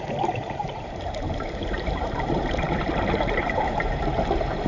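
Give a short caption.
Underwater sound through a GoPro housing: a steady, muffled rush of water.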